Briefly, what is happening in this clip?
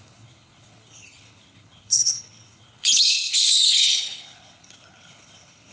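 Fischer's lovebird calling: a few short shrill calls with pauses between them.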